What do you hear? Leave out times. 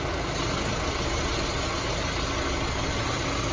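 A 2007 Honda Civic's 1.8-litre four-cylinder engine idling steadily, heard from the open engine bay.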